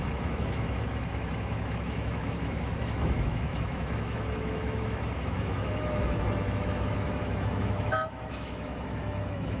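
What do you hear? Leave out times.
Heavy diesel engine of a container reach stacker running steadily at close range.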